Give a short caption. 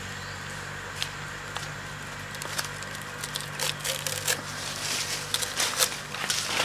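Knife chopping a bundle of green leaves finely on a cutting board: irregular knocks of the blade in short runs, with leaves rustling and tearing as they are gathered.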